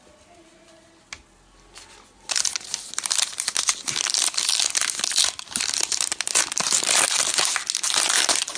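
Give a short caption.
A trading-card pack's foil wrapper being torn open and crinkled.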